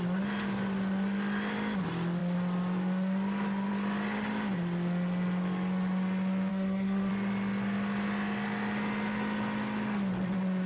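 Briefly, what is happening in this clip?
Skoda Fabia R5 rally car's turbocharged four-cylinder engine heard from inside the cabin, running hard at a mostly steady pitch.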